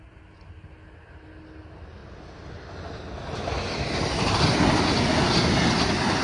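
Red DB electric multiple-unit passenger train passing at speed, a rush of wheel and air noise. It builds from about two and a half seconds in, is loudest in the second half, and fades as the train clears.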